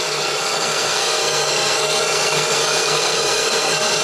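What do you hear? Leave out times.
Small CNC milling machine's spindle running with a steady whine while a drill bit cuts into aluminium plate.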